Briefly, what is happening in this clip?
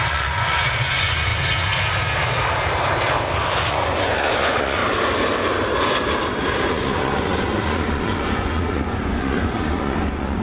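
Boeing 737-800 jet engines at takeoff thrust, heard down the runway and climbing away: a deep steady rumble that builds.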